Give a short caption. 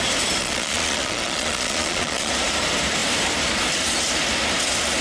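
Mixed freight train of flat, tank and open wagons rolling past behind an electric locomotive.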